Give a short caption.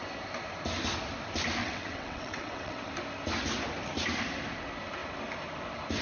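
Automatic liquid filling and capping line running.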